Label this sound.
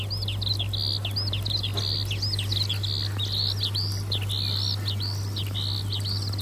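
bird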